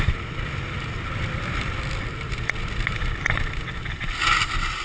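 Mountain bike running down a dirt trail: a steady rumble of wind on the microphone and tyres on dirt, with a handful of sharp clacks as the bike jolts over bumps, two near the start and three a little past halfway.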